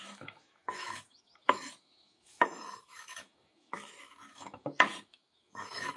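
Diced bell pepper scraped across a wooden cutting board and dropped onto a ceramic plate: a series of short rasping scrapes, about one a second, each with a sharp start.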